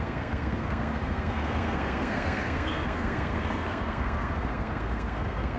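Steady street traffic noise from a town road with buses and cars, heavy in low rumble.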